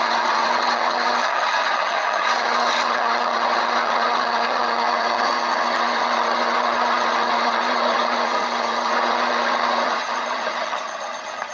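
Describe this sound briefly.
AM radio static from a Sonatec PRI-037U portable receiver as its tuning knob is turned between stations.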